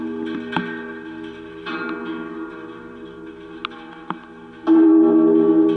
Maintenon, France - Barrier
Playing with a new metallic barrier surrounding the college school. I noticed these huge steel bars would be perfect to constitude a gigantic semantron. So I tried different parts. Recorded with a contact microphone sticked to the bars.